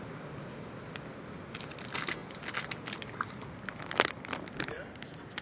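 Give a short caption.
Clear plastic bag crinkling as it is handled, in scattered rustles and clicks.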